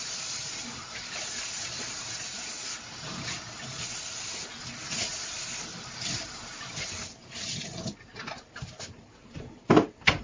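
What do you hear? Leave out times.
Kitchen tap running into a stainless steel sink while the sink is scrubbed with a sponge.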